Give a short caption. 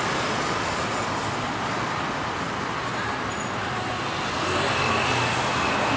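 Steady city road traffic, with vehicle engines running and passing.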